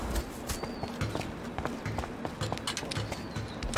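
Footsteps of several people walking off across a sports field: soft, fairly even steps with scattered small clicks, and one sharper click near the end.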